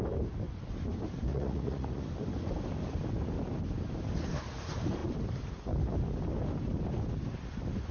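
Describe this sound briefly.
Wind buffeting the microphone in gusts, with small waves washing over the shoreline rocks.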